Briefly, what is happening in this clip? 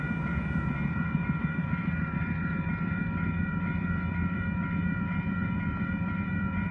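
Level-crossing warning bells ringing steadily over the low rumble of an approaching DXC-class diesel-electric locomotive.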